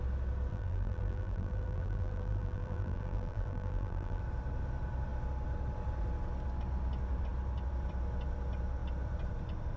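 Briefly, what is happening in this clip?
Volvo semi truck's diesel engine running with a steady low drone, mixed with road noise as the truck drives.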